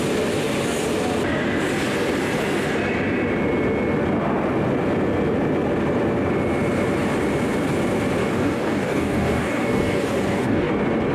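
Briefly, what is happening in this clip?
Loud, steady machinery noise of a steel foundry's casting line while molten steel is poured from a ladle into moulds, with a faint steady high whine over it.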